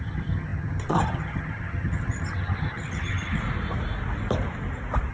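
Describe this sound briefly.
A pitched baseball smacking into a leather glove.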